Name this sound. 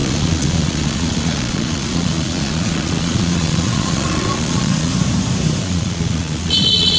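traffic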